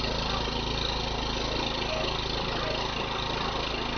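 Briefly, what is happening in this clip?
Honda EX750 portable generator engine running at a steady speed while powering a lit work lamp.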